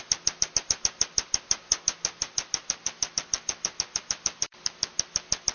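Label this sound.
bat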